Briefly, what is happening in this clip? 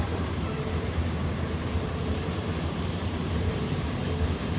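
Steady low rumble of a passenger train running along the track, heard from inside the carriage.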